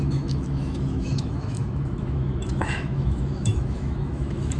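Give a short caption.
Metal fork clinking and scraping on a ceramic plate while the last noodles are gathered up, with a few louder slurps as they are eaten straight off the plate.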